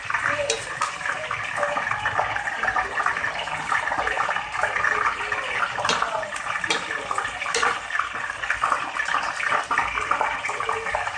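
Wooden spatula stirring chopped meat through coconut milk in a stainless steel pan, the sauce bubbling on the heat, with a steady wet crackle and a few sharper knocks of the spatula against the pan.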